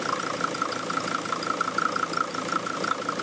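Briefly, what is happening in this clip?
Mercedes T1N Sprinter's five-cylinder common-rail diesel engine idling warm, a steady rapid clatter. Its cylinder 3 injector seal is leaking, the fault known as black death.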